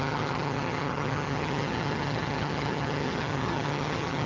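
Small petrol engine of a track-ride go-kart-style car running steadily under way, a low even drone heard from the driver's seat.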